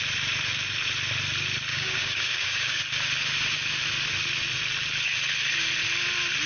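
Food frying in hot oil: a steady loud sizzle with occasional sharp crackles, over a steady low hum.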